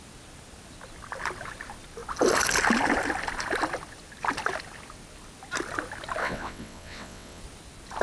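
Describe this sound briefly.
Water splashing and sloshing at the surface close by in several uneven bursts.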